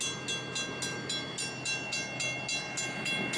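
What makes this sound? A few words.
crossing bell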